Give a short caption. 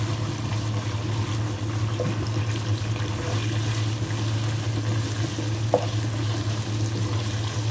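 Boneless chicken strips sizzling steadily in hot oil in a nonstick wok as they are stirred and turned with a spatula.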